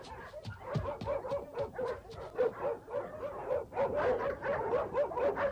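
Dogs barking rapidly, the barks coming in quick succession and growing more even through the second half.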